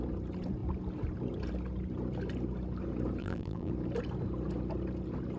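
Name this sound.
trolling motor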